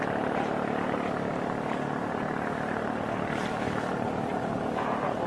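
An engine droning steadily at an even pitch.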